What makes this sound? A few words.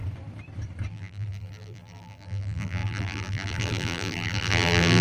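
truck engine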